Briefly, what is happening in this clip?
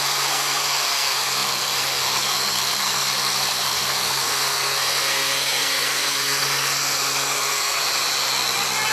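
Electric angle grinder with a sanding disc on a backing pad, running continuously while sanding a solid jackfruit-wood door.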